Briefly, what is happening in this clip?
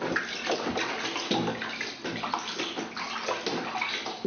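Water splashing and sloshing in a plastic bucket as a hand swishes through it.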